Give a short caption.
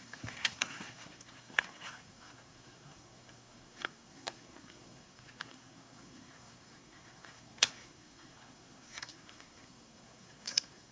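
Paper being folded and creased by hand.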